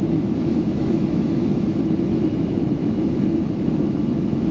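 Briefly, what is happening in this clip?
Steady cabin noise of a Boeing 737-800 climbing after take-off: the low, even drone of its CFM56-7B jet engines and the airflow, heard from a window seat beside the wing.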